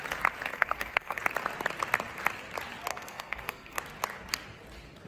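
Audience applauding, the clapping thinning out and fading, with a last few scattered claps about four and a half seconds in.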